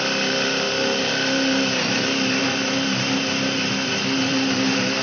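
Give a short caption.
DeWalt DCD996 brushless cordless hammer drill running continuously under load, boring a spade bit into a wooden post. The motor hum wavers a little in pitch as the bit bites into the wood.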